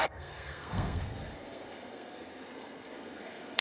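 Baseball stadium crowd noise: cheering cut off abruptly, a low thud about a second in, then a steady crowd murmur. Just before the end comes the single sharp crack of a bat hitting the ball.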